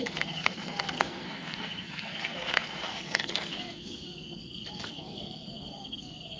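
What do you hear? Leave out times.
Outdoor wildlife chorus: a steady, high, rapidly pulsing insect trill with scattered short chirps and repeated lower calls.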